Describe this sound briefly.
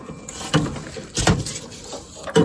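Irregular clicks, knocks and rustling of gloved hands handling and fitting a replacement furnace igniter and its bracket into the burner compartment.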